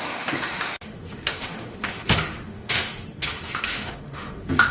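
Handling noises from a plastic toilet cistern being picked up and moved: irregular light knocks of the hollow plastic tank, with rustling of plastic wrapping.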